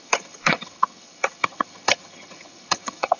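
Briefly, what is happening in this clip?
Computer keyboard keys being typed on, faint clicks at an uneven pace.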